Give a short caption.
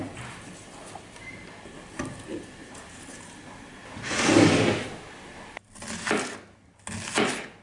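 Restored hunting knife slicing a peeled onion on a bamboo cutting board.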